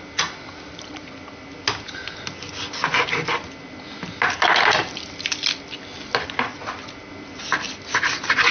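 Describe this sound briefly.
A kitchen knife cutting raw nutria meat into pieces on a wooden cutting board: several short bouts of scraping, sawing strokes.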